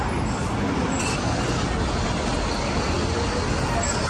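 Steady city street traffic noise, an even background hum with faint voices behind it.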